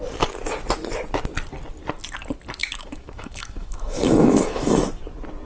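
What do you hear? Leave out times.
Close-miked chewing and biting of spicy tteokbokki rice cakes.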